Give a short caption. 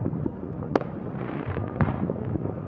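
Scattered fireworks and firecracker bangs.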